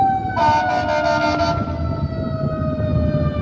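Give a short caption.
Fire apparatus siren on an approaching 2018 Pierce Arrow XT ladder tower.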